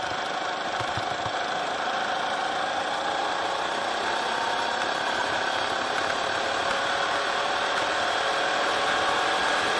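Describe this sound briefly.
Rental go-kart engine heard onboard at speed, its pitch climbing on the straights and falling as the driver lifts for the corners.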